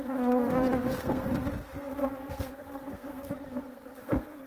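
Honeybees buzzing: a steady hum of many bees, loudest in the first second or two, when single bees rise and fall in pitch as they fly close past the microphone. A brief knock sounds near the end.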